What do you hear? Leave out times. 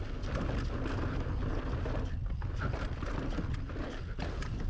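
Enduro motorcycle engine running hard and easing off along a trail, with wind buffeting the microphone.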